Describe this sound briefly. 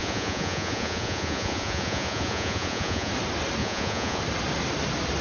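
Mountain stream rushing over rocks and a small weir in little cascades.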